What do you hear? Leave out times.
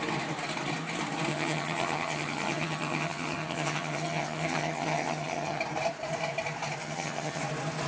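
A car engine running steadily.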